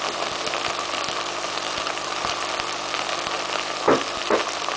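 Shredded cabbage, peppers, carrot and potato frying in a pot with a spoonful of flour stirred in, a steady sizzle. Two short knocks come about four seconds in.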